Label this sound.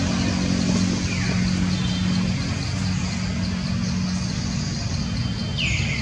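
vehicle engine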